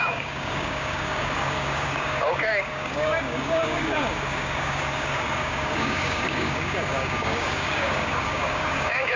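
Fire engine running steadily, a constant low engine hum under a broad even rush. Indistinct voices come over it about two and a half seconds in and again near the end.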